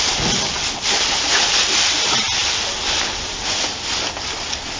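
Loose dry straw rustling and crackling as fresh bedding is tossed down and a dog moves through it, a steady dry rustle with many small crunches.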